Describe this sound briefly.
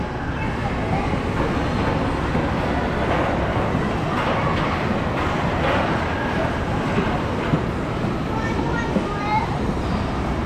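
Indoor amusement-park din: a steady wash of crowd noise over a low machinery rumble.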